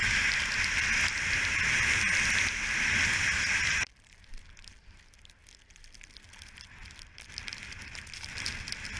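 Skis hissing over fresh powder snow at speed with wind rushing over a helmet-mounted action camera. About four seconds in it drops suddenly to a much quieter stretch of faint snow crackle, and the hiss builds again near the end.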